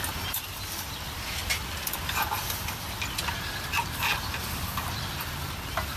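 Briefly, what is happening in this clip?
Scattered light clicks and knocks of a six-cylinder engine's distributor being wiggled loose and lifted straight up out of the block by hand, its cap and plug wires rattling, over a steady low background hum.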